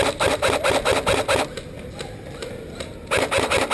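Airsoft rifle firing two quick strings of shots, about six a second. The first string runs about ten shots and the second, about three seconds in, about five.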